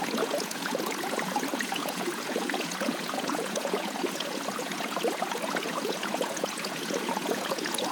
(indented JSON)
{
  "title": "Walking Holme Outflow",
  "date": "2011-04-19 02:23:00",
  "description": "Two pipes letting water out ofDigley Reservoir.",
  "latitude": "53.56",
  "longitude": "-1.83",
  "altitude": "221",
  "timezone": "Europe/London"
}